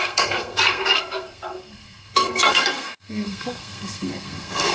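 Steel slotted spoon stirring and scraping a sizzling masala of fried onions, tomatoes and green chillies in hot oil and a little water in an aluminium pot, in a series of short, uneven strokes.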